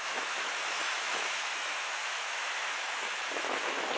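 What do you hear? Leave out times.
Sea water washing over rocks.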